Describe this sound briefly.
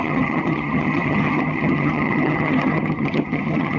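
Mountain bike being ridden in the rain, heard through a bike-mounted action camera: a steady rush of tyre and wind noise on the microphone.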